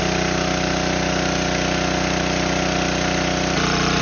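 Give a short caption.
Small petrol engine of a portable water pump running steadily at constant speed, with water gushing from the outlet hose.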